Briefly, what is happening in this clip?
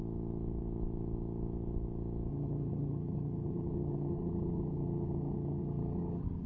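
BMW R nineT Pure's boxer twin running through an aftermarket Competition Werkes exhaust with a dB killer fitted, heard from the rider's position at steady cruising speed.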